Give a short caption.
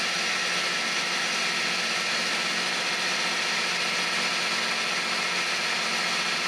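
Electric food processor running steadily on its dough setting, its blade churning flour and eggs for pasta dough.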